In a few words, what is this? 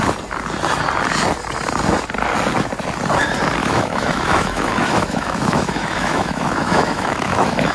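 footsteps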